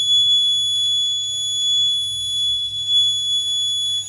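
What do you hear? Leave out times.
Piezo alarm buzzer on a fire alarm circuit board giving one continuous high-pitched tone: the fire alert is still active.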